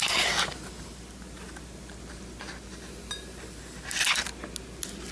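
Foil drink pouch crinkling as it is handled, in two short rustles, one just after the start and one about three and a half seconds in, followed by a single sharp click.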